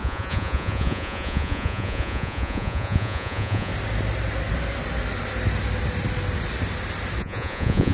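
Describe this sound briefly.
Town street traffic: cars driving past.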